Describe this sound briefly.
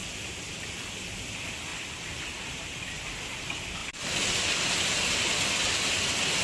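Hailstorm: hail and rain pelting the street and building fronts in a steady, dense hiss.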